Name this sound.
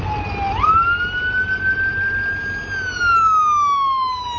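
ambulance siren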